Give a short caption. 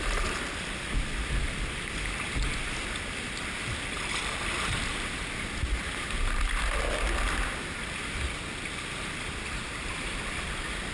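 Kayak paddle strokes dipping and splashing in shallow water inside a concrete tunnel.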